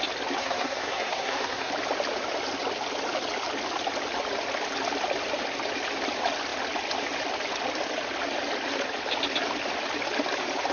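Steady rush of flowing water in a small stream-fed ditch, an even water noise that does not change, with a faint steady high whine above it.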